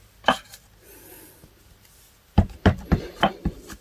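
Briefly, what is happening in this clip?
Versamark ink pad dabbed again and again onto an acrylic-mounted rubber stamp to re-ink it.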